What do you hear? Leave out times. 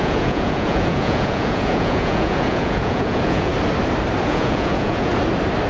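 Steady, even background noise of a crowded exhibition hall, with no single sound standing out.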